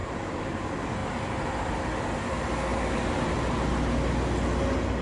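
Steady rumble of road traffic, growing a little louder in the second half.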